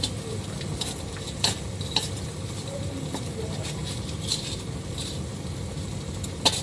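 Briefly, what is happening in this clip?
Small fish sizzling in hot oil in an aluminium wok, with repeated clicks and taps as bamboo chopsticks and a metal spatula nudge and turn the fish against the pan.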